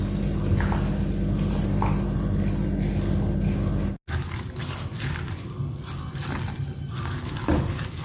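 A plastic-gloved hand squishing and kneading pieces of pork shoulder in a thick, wet marinade in a stainless steel bowl, with the glove crinkling and a few faint clicks against the bowl. A steady low hum runs under the first half, and the sound cuts out briefly a little under halfway through.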